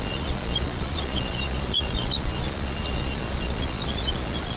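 Jupiter's radio emissions recorded by the Cassini spacecraft and played back as sound: a steady static-like rumble scattered with short high chirps and blips, with one sharp click about two seconds in.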